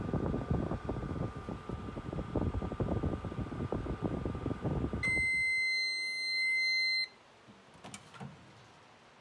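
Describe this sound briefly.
Amana Radarange RR-10 microwave oven running a short test: a click as it starts.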